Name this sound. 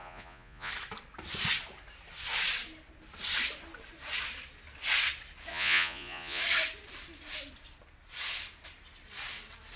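broom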